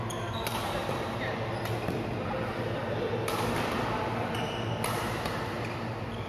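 Badminton rackets hitting a shuttlecock in a doubles rally: sharp hits about every second to second and a half, over a steady low hum.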